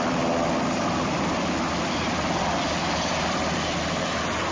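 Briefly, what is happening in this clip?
Navy MH-60 Seahawk helicopters lifting off and flying low past the camera: a loud, steady rotor and turbine noise.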